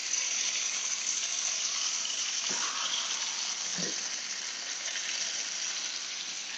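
Steaks frying in butter and garlic in a frying pan, a steady sizzle. Two faint knocks near the middle as the pan is shifted on the cooktop.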